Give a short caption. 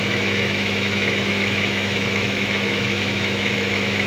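Daewoo DWD-FT1013 front-loading washing machine running in its service test mode with the door open, the motor turning the empty drum at a steady speed. It makes an even, unchanging hum with a steady low tone.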